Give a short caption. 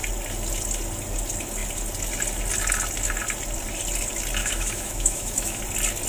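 Kitchen tap running in a steady stream into a stainless steel sink, splashing as gloved hands rinse and squeeze boiled dried shark fin under it.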